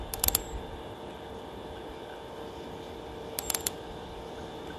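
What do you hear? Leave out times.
Computer mouse double-clicking: about five quick pairs of quiet clicks spread out, opening one folder after another, over a faint steady hum.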